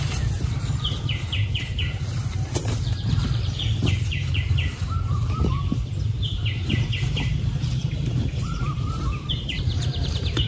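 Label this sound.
bird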